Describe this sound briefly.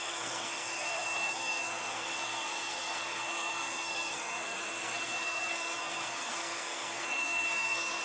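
Small handheld hair dryer running steadily with a high whine, blowing wet acrylic pour paint across a canvas; the airflow swells and eases a little as it is moved over the paint.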